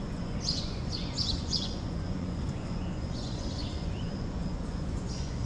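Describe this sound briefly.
Birds chirping.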